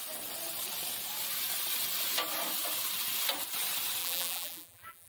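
Sausages sizzling on the grates of a gas grill, a steady hiss, with two sharp clicks of metal tongs against the grate a little past the middle. The sizzle stops abruptly near the end.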